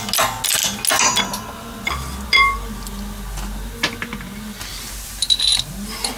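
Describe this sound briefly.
Hammer blows on a steel bearing driver seating a bearing cup in a moped's rear wheel hub: two louder knocks.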